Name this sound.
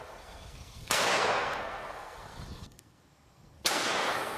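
revolver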